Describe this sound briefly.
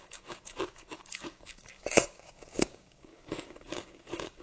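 Someone biting into and chewing powdery ice coated in matcha powder: a steady run of crisp crunches, with several louder sharp bites standing out.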